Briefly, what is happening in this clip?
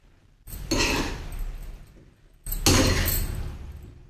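A ladle stirring and scraping potatoes and cauliflower in a kadhai, about five quiet strokes, each a clinking scrape that fades away.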